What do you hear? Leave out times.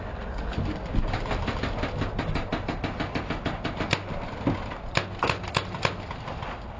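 Paintball markers firing.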